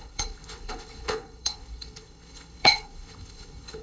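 A spoon stirring dried anchovies through a wet soy-sauce and chili-flake seasoning in a glass bowl, with a series of soft knocks against the bowl. The loudest is a ringing clink of spoon on glass about three seconds in.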